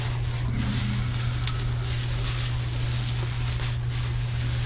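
Bubble wrap being handled and unwrapped by hand, the plastic crinkling and rustling in scattered soft crackles over a steady low hum.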